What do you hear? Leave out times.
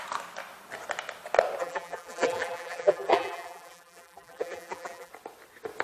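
Plastic food-storage container being handled while its lid is fitted down over a cord: a run of light plastic clicks and knocks.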